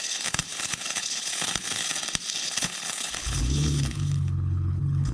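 Titanium MIG 140 welder laying a bead on an exhaust pipe: a steady crackle with sharp pops. Near the end the crackle gives way to a low drone and a rushing sound.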